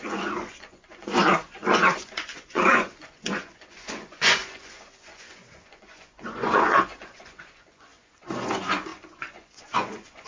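Springer spaniel puppy making short play growls in about ten brief bursts, a second or two apart.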